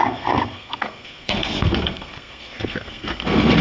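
Handling noise on a boat deck: a few sharp clicks and knocks, then a duller handling noise near the end as a storage hatch latch is gripped.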